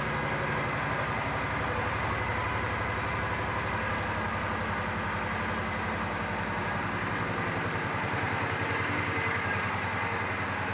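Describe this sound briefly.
A few faint clicks.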